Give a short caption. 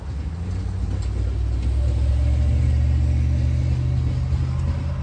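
A pickup truck crosses the tracks and drives past.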